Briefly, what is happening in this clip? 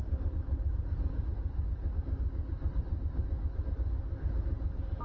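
Steady low rumble of a stationary Amtrak Superliner train at the platform, unchanging throughout.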